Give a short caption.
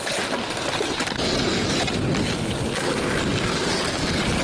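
Skateboard wheels rolling on asphalt, a steady rumbling hiss with wind on the microphone, broken a few times by short sharp clacks of boards popping and landing.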